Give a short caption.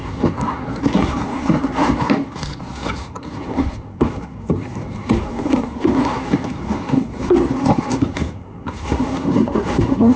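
Cardboard box and packaging being handled: a box flap lifted, and paper and a bag inside rustled and slid, with irregular light taps and knocks.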